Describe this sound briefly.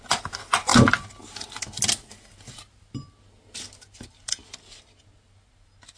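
Handling noise at a kitchen counter.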